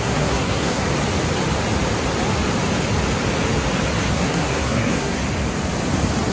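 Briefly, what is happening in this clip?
Waterfall in heavy flow pouring over rock ledges into a foaming pool: a steady, even rush of water.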